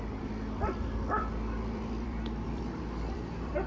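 A dog barking a few short times, about a second in and again near the end, over a steady low background rumble.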